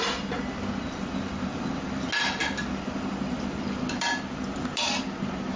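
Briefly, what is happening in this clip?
A metal serving spoon knocking and clinking against a metal cooking pot full of rice.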